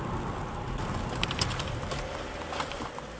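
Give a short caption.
Steady road and engine noise heard from inside a moving car.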